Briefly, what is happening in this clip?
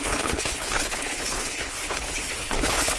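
Mountain bike riding down a rough rocky trail: a steady rush of tyre and trail noise with frequent clicks and rattles from the bike over the rocks, and low rumbling surges now and then.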